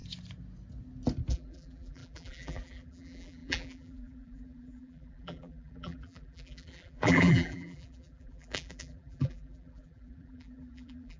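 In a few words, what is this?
epoxy mixing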